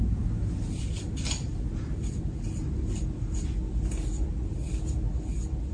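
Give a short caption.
A comb raked repeatedly through a thick afro wig.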